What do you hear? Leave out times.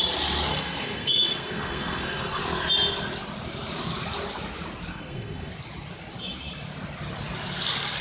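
Street traffic passing on a wet road, vehicles swelling and fading over a steady low rumble.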